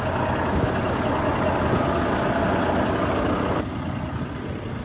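A heavy vehicle engine idling, a steady low rumble with a steady higher hum on top that cuts off suddenly a little before the end.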